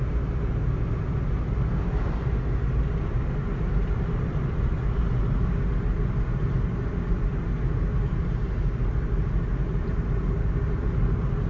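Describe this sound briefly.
A car driving along a road, heard from inside the cabin: a steady low rumble of engine and tyre noise, with a few faint clicks.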